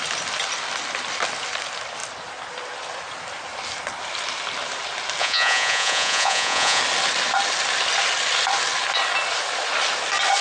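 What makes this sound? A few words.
sizzling food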